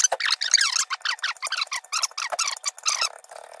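Chef's knife chopping onion on a wooden cutting board: a quick, uneven run of crisp chops, about five a second.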